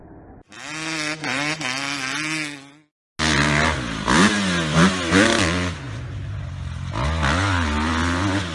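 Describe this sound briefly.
A motocross dirt bike's engine revved hard again and again, its pitch climbing and falling as the rider accelerates, shifts and backs off through the corners.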